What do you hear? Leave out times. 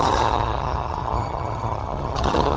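Floorball play on an indoor court.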